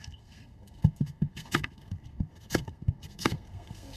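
Apple pieces being handled and set down on a wooden cutting board: an irregular run of sharp knocks and taps, starting about half a second in, with one louder knock near the end.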